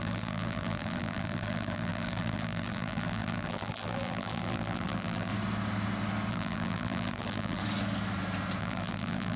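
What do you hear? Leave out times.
International tractor's diesel engine running steadily while it pulls a Vermeer round baler.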